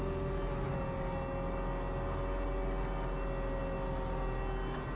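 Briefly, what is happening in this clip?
ASV RT120 forestry track loader with a Fecon mulching head, its diesel engine and hydraulics running at steady high revs. The drone is loud and even, with a whine that wavers only slightly in pitch.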